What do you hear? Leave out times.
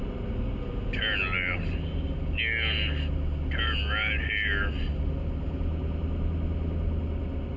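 Car engine and road rumble heard from inside the cabin while driving, with the engine note rising and falling as the car speeds up and slows.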